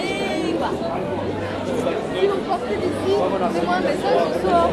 Namur, Belgique - Crowded bars
On the Vegetable-Market Square and gradually walking on the Chanoine-Descamps square. The bars are crowded. They welcome a student population who is already drunk. Many tables are overloaded with the meter, a term we use to describe a meter of beer glasses in a rack. Many students practice the "affond", it's a student tradition which consists of drinking a complete beer as quickly as possible. Then, the glass bottle is shattered on the ground or the plastic crushed with the foot. The atmosphere is crazy and festive, it screams everywhere.